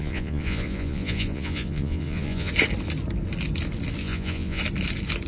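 Paper wrapper of a breakfast burrito crinkling and crackling as it is pulled open by hand, in many short crackles with a sharper one a little under three seconds in, over the steady low hum of a car running.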